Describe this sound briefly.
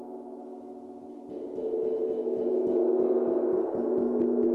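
Large hanging metal gong played with a felt-headed mallet.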